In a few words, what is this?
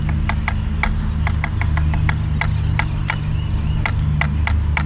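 flintlock rifle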